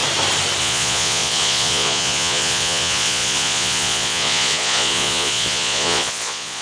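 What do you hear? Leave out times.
Self-serve car wash high-pressure wand spraying a truck.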